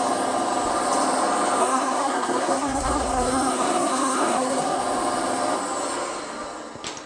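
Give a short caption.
Bandsaw running and crosscutting square cherry stock into short glue blocks.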